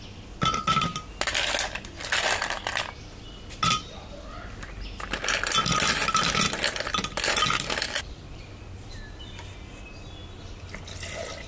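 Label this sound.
ice cubes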